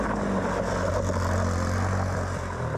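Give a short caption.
ATV engine revving as the quad rides along a dirt track.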